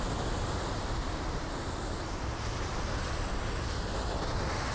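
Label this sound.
ocean surf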